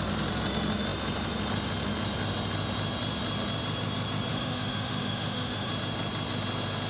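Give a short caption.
Four-cylinder flathead engine of a 1972 International Harvester Farmall Cub idling steadily, cold, having just caught on a restart.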